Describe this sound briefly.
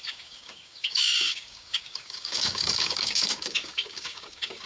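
Small birds chirping outdoors, with scattered sharp clicks.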